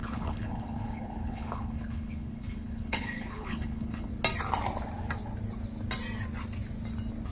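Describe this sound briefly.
A utensil clinking and scraping in a kadai as fried fish is stirred into a vegetable curry, in scattered knocks, with chickens clucking in the background.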